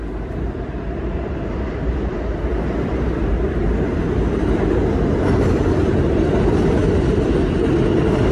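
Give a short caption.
Elevated train passing overhead on a steel viaduct, recorded by a phone's built-in microphones.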